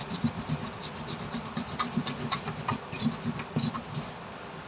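Stone pestle grinding red chilies in a grey stone mortar (cobek and ulekan): repeated rough scraping strokes of stone on stone.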